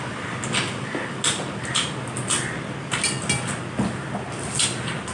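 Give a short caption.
Eating by hand from a stainless steel plate: fingers mixing rice and curry, with about eight faint, sharp clicks at irregular intervals as fingers and a ring touch the metal plate.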